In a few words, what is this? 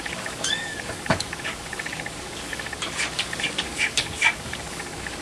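kitten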